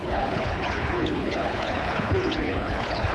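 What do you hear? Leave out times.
A basketball being dribbled on a hardwood court, with steady arena crowd noise.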